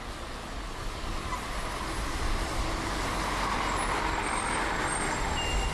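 Street traffic with double-decker buses passing close by: engine rumble and tyre hiss on a wet road, swelling about three and a half seconds in and growing louder near the end.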